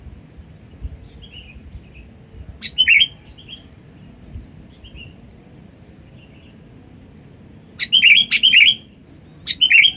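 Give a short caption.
Sooty-headed bulbul (kutilang) calling.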